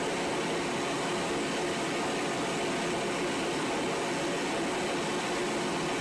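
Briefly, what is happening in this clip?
Dodecahedron loudspeaker switching on suddenly and playing loud, steady pink noise, the test signal that excites the room for a reverberation-time measurement.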